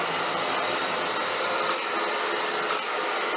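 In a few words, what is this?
machine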